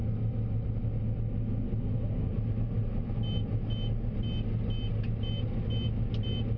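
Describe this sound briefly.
John Deere 9770 combine running steadily under load while harvesting corn, heard from inside the cab as a constant engine and machinery drone.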